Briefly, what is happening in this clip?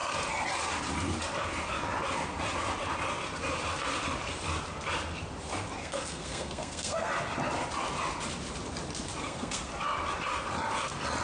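Two dogs play-fighting, vocalizing on and off throughout.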